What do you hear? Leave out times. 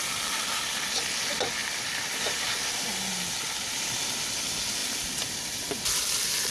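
Chicken and cabbage sizzling in a metal pot over a wood fire while a wooden spoon stirs and knocks against the pot.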